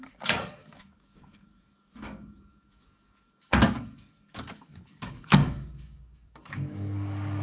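Microwave oven door opened, a mug set inside and the door shut, with several knocks and clicks and button presses. About a second before the end the Whirlpool microwave starts up with a steady mains hum from its transformer and fan. It keeps running without blowing its fuse now that the faulty transformer has been replaced.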